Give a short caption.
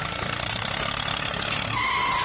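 Tractor engine running steadily with a low hum.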